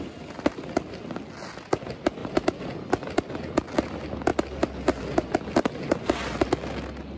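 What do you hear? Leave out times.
Fireworks going off in quick succession.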